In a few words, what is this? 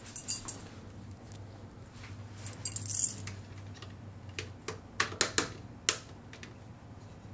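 action figure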